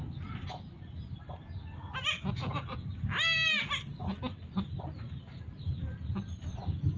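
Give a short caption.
A nanny goat and her newborn kids bleating.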